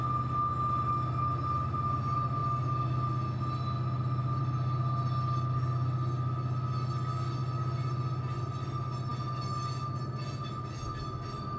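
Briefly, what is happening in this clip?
Heavy coal train crawling uphill over a steel trestle: the wheels give a steady high-pitched squeal over the low drone of the diesel locomotives working hard and the rumble of loaded coal hoppers.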